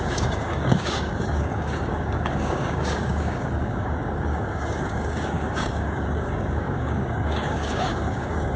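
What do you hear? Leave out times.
Steady low rumble of a long-distance coach's diesel engine heard from inside the passenger cabin.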